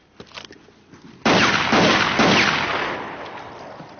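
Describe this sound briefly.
Rapid strings of pistol shots, fired in quick succession in two volleys.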